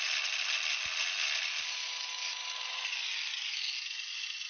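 Angle grinder with a cutting wheel cutting through a welded steel bracket on a truck's frame, a steady high whine with grinding noise. The pitch sags slightly under load in the second half, and it cuts off abruptly near the end.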